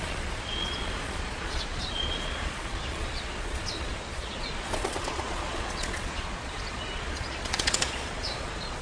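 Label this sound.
bird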